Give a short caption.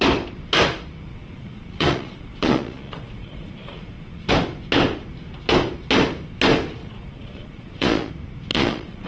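Hammer blows as a stone-look cladding panel is fixed to the wall: about seventeen sharp strikes in irregular bunches of two to five.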